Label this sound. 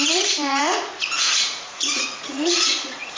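lovebird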